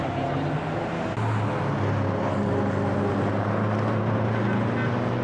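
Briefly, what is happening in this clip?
Several racing cars' engines running hard as they lap a circuit, the engine notes rising and falling as the cars accelerate through a bend and pass by, over tyre and road noise.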